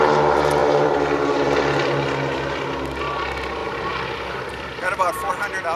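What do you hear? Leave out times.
A propeller-driven light airplane flying past.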